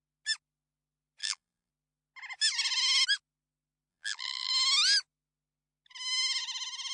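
Otter squealing: three short, high chirps about a second apart, then three longer, wavering high-pitched squeals of about a second each that rise at their ends.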